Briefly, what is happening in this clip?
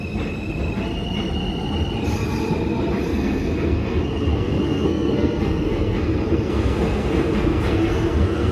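Kawasaki R160B subway train with Alstom propulsion pulling out of the station.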